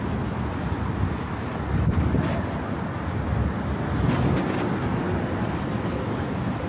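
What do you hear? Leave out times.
City street traffic.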